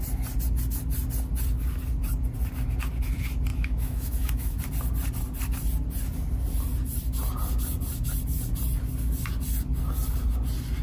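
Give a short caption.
Cleaning pad wiped over a Glock 17 pistol's slide and frame: faint, soft rubbing and scrubbing with a few small clicks, over a steady low hum.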